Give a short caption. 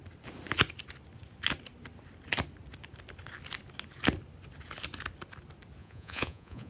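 Soft clay being pried out of a silicone honeycomb mould.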